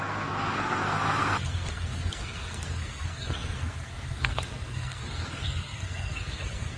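Outdoor ambience: a steady hiss that grows slightly and cuts off abruptly about one and a half seconds in, then a quieter background with a low hum and faint bird chirps.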